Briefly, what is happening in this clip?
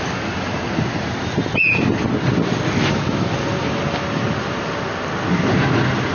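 Steady engine and road noise of a vehicle driving along a city road, heard from on board.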